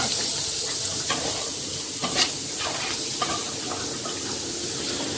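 Cashews frying in desi ghee, a faint sizzle, with a few light clicks and scrapes of a slotted spoon as the lightly browned cashews are scooped out of the pan.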